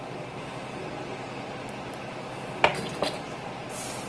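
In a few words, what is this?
water pouring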